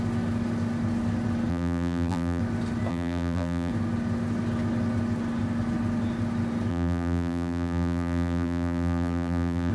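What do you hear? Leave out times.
Steady electric motor-and-fan hum in a home kitchen, with frying from tomato and scrambled egg in a wok.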